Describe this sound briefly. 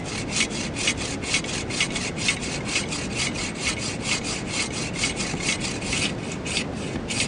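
Agawa Canyon folding bow saw cutting through a birch trunk.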